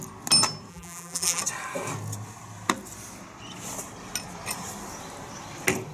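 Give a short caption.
A small camping hatchet knocking into and splitting sticks of kindling on a chopping block: irregular sharp knocks and cracks, a few of them much louder.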